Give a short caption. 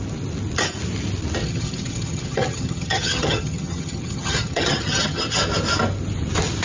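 Okonomiyaki frying on a hot steel teppan griddle, with metal spatulas clicking and scraping against the plate now and then.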